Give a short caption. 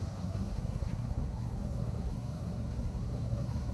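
Nissan Armada's V8 engine idling with a steady low hum, growing louder as the microphone comes closer to it.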